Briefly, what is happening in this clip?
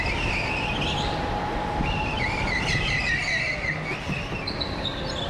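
Go-kart driven hard on an indoor concrete track, heard from the driver's seat: a steady rumble and a motor whine whose pitch sags and rises with speed, with the tyres squealing through corner after corner.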